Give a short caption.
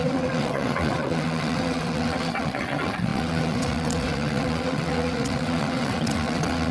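A motor running steadily with an even, unchanging hum, with a few faint ticks over it.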